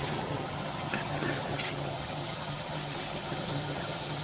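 Steady high-pitched insect chorus, a continuous unbroken trill, over a low steady hum.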